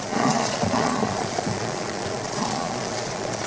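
Bible pages being turned while a passage is looked up: a brief rustle at the start, then faint scattered rustling and light taps.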